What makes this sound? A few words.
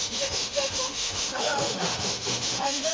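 sandpaper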